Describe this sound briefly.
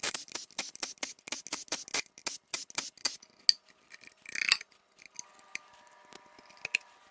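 Tool and metal noises as the timing cover bolts of a Cadillac Northstar V8 are taken out and the cover is pulled off.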